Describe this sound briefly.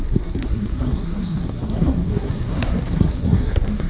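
Wind rumbling on the microphone: a steady low roar that rises and falls, with a few light knocks.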